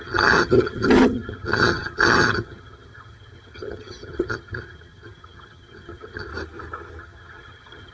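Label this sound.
sailboat hull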